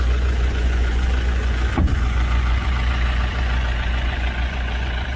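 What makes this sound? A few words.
truck engine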